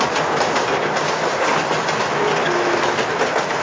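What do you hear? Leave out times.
Miniature steam train, a 2-4-2T tank locomotive hauling its carriages, running along narrow-gauge track with a steady patter of wheel clicks over the rail joints.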